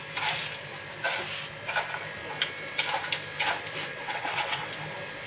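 Spiced onion and yoghurt masala cooking in an aluminium pressure-cooker pot, giving faint, irregular pops and sputters, about a dozen over a few seconds, over a low steady hum.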